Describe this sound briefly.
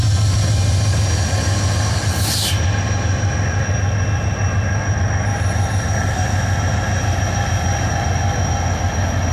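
Diesel-electric locomotive at the head of a passenger train pulling out, its engine running with a steady deep drone.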